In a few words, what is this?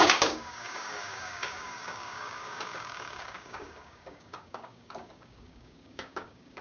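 dart blaster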